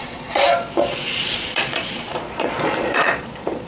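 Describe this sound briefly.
Dark metal bread loaf pans clanking and scraping as they are picked up, stacked and set down on the counter: a dozen or so sharp, irregular knocks, some ringing briefly, with a couple of soft rustles between.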